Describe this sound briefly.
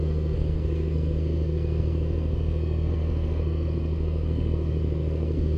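Snowplow truck's diesel engine running steadily under load while plowing, with a constant rush of snow being thrown off the plow.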